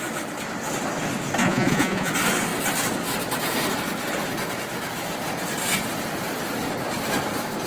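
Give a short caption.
Empty gondola cars of a slow freight train rolling past, their wheels clacking over the rail joints.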